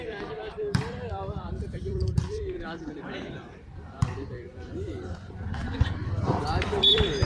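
Volleyball being hit by hand in a rally: three sharp smacks roughly a second and a half apart, the first the loudest. Talking and calls from players and onlookers run underneath.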